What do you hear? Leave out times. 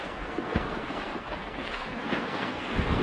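Paddle strokes and water splashing and sloshing against a kayak on a river, with the rush of choppy current growing louder and steadier in the later part as the boat runs a riffle and waves break over the bow.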